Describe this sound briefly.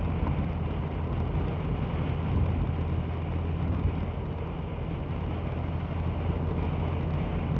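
A vehicle engine running with a steady low hum while moving, under road and wind noise.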